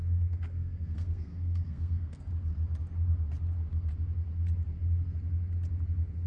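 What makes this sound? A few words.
rumble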